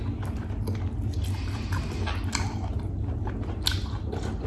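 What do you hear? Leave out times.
Close-miked chewing and biting of roast chicken and soft cooked carrots: wet mouth sounds with many small sharp clicks, over a steady low hum.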